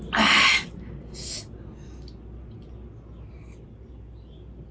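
A woman's sharp, loud breath, about half a second long, then a shorter, fainter one about a second later.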